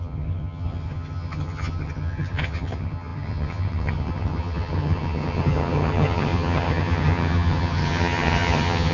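Outdoor urban street sound: road traffic over a steady low rumble, with a vehicle passing that swells louder in the second half.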